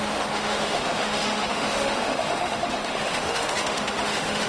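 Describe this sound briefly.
Heavy diesel earthmoving machinery running at a worksite, a large excavator working as it loads articulated dump trucks, with a constant engine hum throughout.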